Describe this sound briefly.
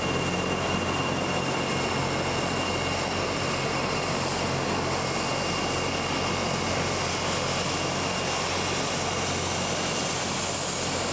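AgustaWestland AW109 twin-turbine helicopter on the ground during start-up: a high turbine whine over a steady rush of rotor and engine noise.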